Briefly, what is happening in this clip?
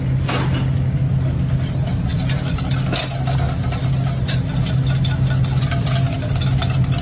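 Wire whisk clicking and scraping against a stainless steel saucepan as chunks of butter are whisked into an orange sauce reduction, over a steady low machine hum.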